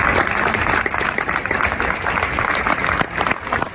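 Audience applauding, many hands clapping densely; the clapping thins a little near the end.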